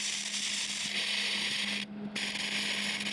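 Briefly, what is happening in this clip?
Wire-feed welder laying beads on steel tubing.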